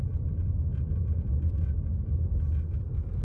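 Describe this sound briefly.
Steady low rumble of a car's engine and tyres heard inside the cabin while driving along a snow-dusted road.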